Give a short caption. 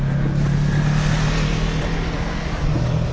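A motor vehicle engine running close by with a steady low hum over city street traffic noise.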